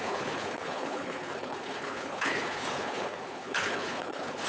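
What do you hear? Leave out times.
Scattered light clicks and faint rustles of flower stems being placed and adjusted in a ceramic vase, over a steady background hiss.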